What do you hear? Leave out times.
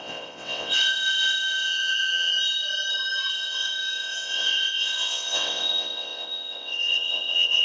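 Rail retarder clamping the wheels of rolling freight wagons: a loud, shrill squeal of several high tones at once.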